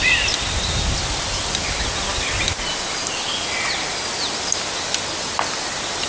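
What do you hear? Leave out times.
Forest songbirds singing, a series of short chirps and quick trills throughout. A few sharp clicks.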